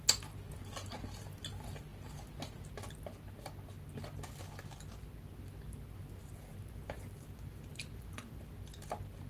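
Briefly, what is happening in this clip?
Crunchy veggie straws being bitten and chewed close to the microphone: scattered crisp crunches and mouth sounds.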